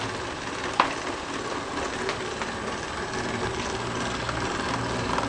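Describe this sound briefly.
Model train running along the layout track.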